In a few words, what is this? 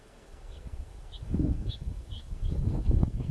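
bird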